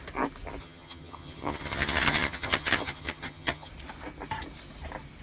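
Newborn puppies nursing on their mother, making a few faint scattered squeaks and grunts.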